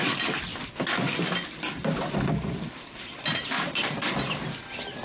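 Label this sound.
dishes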